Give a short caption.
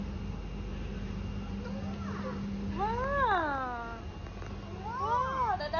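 Light-rail train running on an elevated track, heard from inside the car as a steady low rumble with a constant hum. Over it, a small child gives two rising-and-falling vocal calls.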